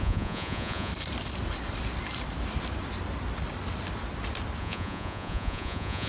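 Scattered faint clicks and crackles, bunched near the start and again near the end, over a steady low rumble of wind.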